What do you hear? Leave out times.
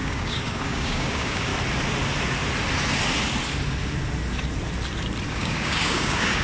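Small waves breaking and washing up over a sandy beach.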